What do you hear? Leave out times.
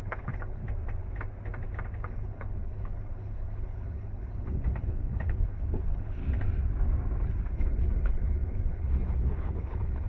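Rumble of a passenger train carriage rolling slowly, heard from inside.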